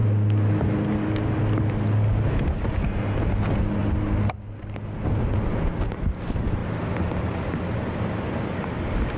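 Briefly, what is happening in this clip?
Engine running steadily with a low, droning hum, under a constant outdoor noise, with a few abrupt changes where the footage cuts between shots.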